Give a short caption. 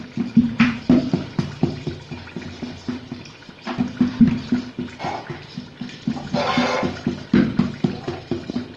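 Hands working bolani dough on a floured wooden board: irregular pats, presses and scuffs with light knocks.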